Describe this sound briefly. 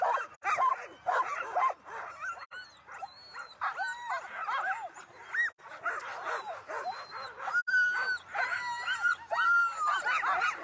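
A harnessed team of Alaskan huskies barking and yipping all at once, many dogs calling over each other without a break: sled dogs excited and eager to run at a race start.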